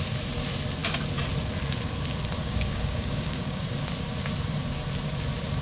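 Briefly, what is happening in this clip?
Eggs, sausage, meat and flaky flatbreads sizzling steadily on a steel flat-top griddle. A metal spatula scrapes and clicks against the plate now and then.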